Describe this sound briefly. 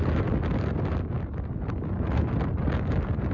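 Strong wind buffeting the microphone, over the noise of rough sea surf.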